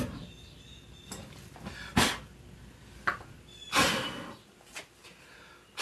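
Work on a lawn tractor tire while trying to reseat its bead: a few sharp knocks, and twice a short hissing burst of air from an air hose at the tire, about four seconds in and again near the end.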